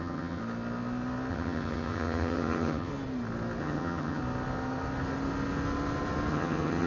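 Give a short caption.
Yamaha R15 motorcycle accelerating hard through the gears.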